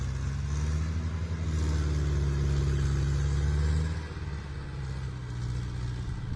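Kubota DC-70 crawler combine harvester's diesel engine running steadily under load while harvesting rice. Its drone drops in level about three and a half seconds in.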